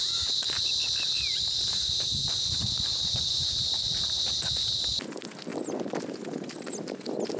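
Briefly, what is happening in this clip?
Steady high-pitched chorus of insects, crickets by their sound, with irregular low rustling underneath.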